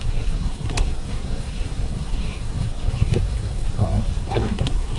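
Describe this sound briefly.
Outdoor ambience.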